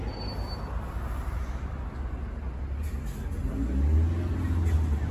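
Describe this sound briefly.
Road traffic passing on a street.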